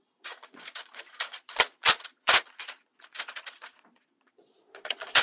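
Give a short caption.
Sharp clicks and clacks of wooden game pieces (paddles on dowel pins, painted plates) being set and pressed onto a board built of small magnetic balls. The clicks come in irregular rapid clusters with short pauses between them.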